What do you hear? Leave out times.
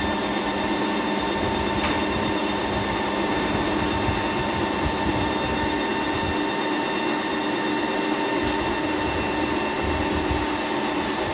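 Ninja Creami ice cream maker starting up and running its Ice Cream program, the motor driving the paddle down through a frozen tub of base. It makes a steady motor whine with several held tones over a grinding rumble.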